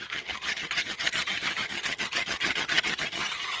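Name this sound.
trowel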